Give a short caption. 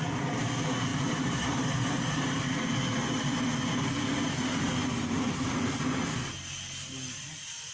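Blowtorch with a brass fuel tank burning loudly and steadily as it singes the hair off a goat carcass.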